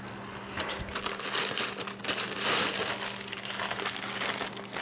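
Packaging of an engine gasket and seal kit crinkling and rustling irregularly as it is unwrapped by hand, loudest around the middle.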